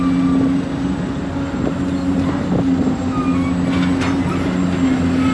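Heavy construction machine's diesel engine running steadily, with short high-pitched metal squeaks and a couple of sharp clanks, one about four seconds in.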